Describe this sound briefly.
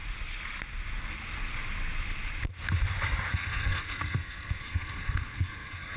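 Water rushing and splashing along a sailing Hobie catamaran's hulls, with wind buffeting the microphone.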